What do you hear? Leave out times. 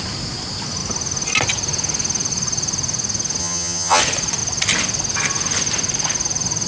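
Insects buzzing in a steady high drone.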